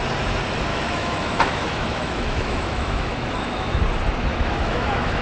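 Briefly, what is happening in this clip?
City street traffic: motor vehicles going past.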